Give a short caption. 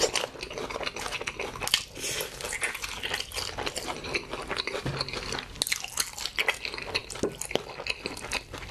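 Crunching and chewing of a crispy fried honey chicken drumstick: repeated bites into the crackling coating, with wet chewing between them.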